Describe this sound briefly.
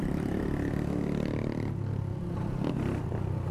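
Small Honda street motorcycle's engine running at low, steady revs while riding slowly.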